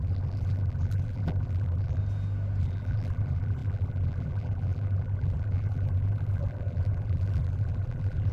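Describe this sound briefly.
A steady low machine drone, like a running motor or engine, with a few faint metallic clicks from a wrench and screwdriver working the rocker-arm adjusting screws of a Cummins diesel during valve lash adjustment.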